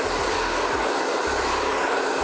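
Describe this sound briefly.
Handheld hair dryer running steadily at full blast, a constant rush of air with a steady whine in it.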